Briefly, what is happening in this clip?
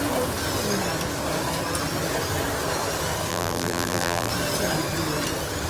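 Several 1/32-scale slot cars lapping a plastic track, their small electric motors whining and their wheels running in the slots. The buzz is steady, with a high whine that rises and falls as the cars speed up and slow down.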